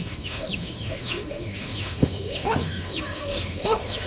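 Chickens calling: a steady run of short, high, falling peeps, about two or three a second, with a few lower clucks in between.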